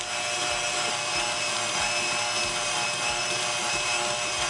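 KitchenAid stand mixer running steadily, its motor humming with a constant high whine as the beater works the creamed butter and sugar.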